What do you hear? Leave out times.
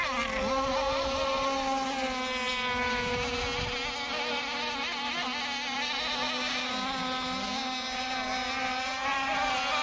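Radio-controlled model speedboat running flat out on the water, a continuous buzzing engine note that wavers up and down in pitch as the boat laps.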